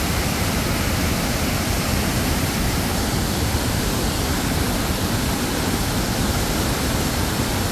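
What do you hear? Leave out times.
Waterfall's rushing water.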